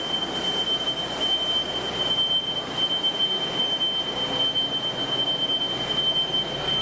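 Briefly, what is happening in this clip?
Manitou telehandler running as it pushes a wide bristle push broom across a concrete warehouse floor, a loud steady machine-and-scraping noise.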